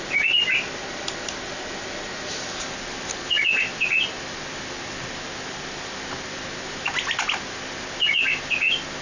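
White-eared bulbul chirping in three short bursts of a few quick notes each: about half a second in, about three and a half seconds in, and near the end. Two sharp clicks follow the first burst, and a quick run of clicks comes just before the last.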